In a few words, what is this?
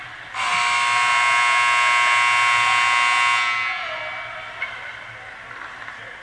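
buzzer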